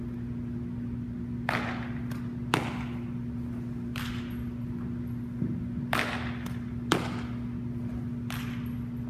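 Baseball throwing and fielding drill on artificial turf: four brief swishes of quick footwork and arm action, and two sharp smacks of the baseball, over a steady low hum.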